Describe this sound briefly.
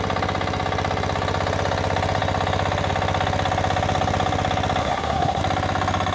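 Kirloskar power tiller's single-cylinder diesel engine rope-started.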